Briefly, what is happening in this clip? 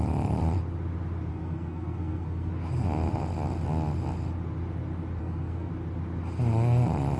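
A young man snoring loudly in deep sleep, open-mouthed and on his back, with his soft palate and uvula vibrating.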